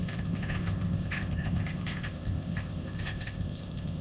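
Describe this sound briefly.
Shopping cart rolling through a store aisle, light irregular rattling and clicking over a steady low hum.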